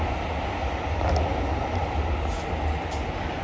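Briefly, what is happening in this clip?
Kyoto Municipal Subway Karasuma Line 20 series train heard from inside the car while running: a steady rumble of wheels and running noise.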